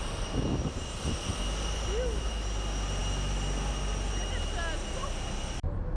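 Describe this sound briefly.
Airport apron noise: a steady jet whine with high, even tones over a broad rush from a nearby airliner.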